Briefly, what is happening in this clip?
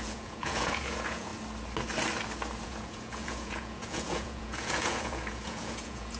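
Buttered popcorn being stirred with a metal spatula in a plastic bowl: light rustling of the popped kernels with irregular scrapes and taps of the spatula against the bowl, over a low steady hum.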